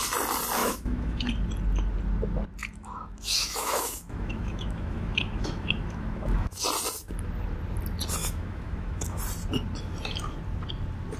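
Close-miked eating sounds: a person chewing mouthfuls of cheesy tteokbokki with pasta, with small wet mouth clicks and three louder noisy bursts, each under a second.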